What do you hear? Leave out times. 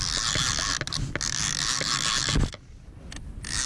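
Fishing reel being cranked.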